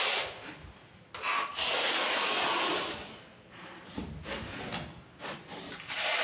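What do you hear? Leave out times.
A small metal blade scraping along combed tile adhesive on a wall: three long, loud scrapes, with a few shorter, quieter ones between.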